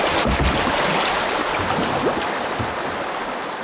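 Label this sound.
river rapids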